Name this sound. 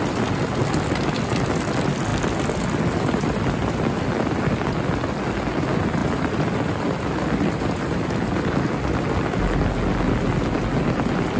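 rain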